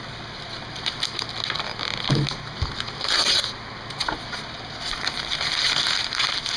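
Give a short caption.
A sheet of lined notebook paper crumpled and handled by hand close to the microphone: irregular crackling and rustling.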